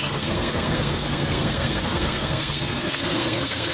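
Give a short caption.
Loud steady hiss of steam from pressure cookers on the stove.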